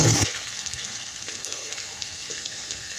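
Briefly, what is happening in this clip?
Raw potato grated on a hand grater.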